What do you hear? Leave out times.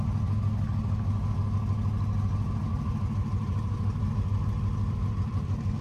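The Camaro's naturally aspirated big-block V8 running steadily at low revs, heard from inside the cabin: a loud, even low engine note with no revving.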